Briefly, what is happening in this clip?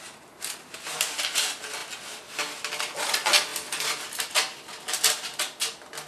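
Thin titanium chimney sections of a portable wood stove clinking, knocking and scraping against each other as they are handled and fitted together, in irregular clinks with a faint metallic ring.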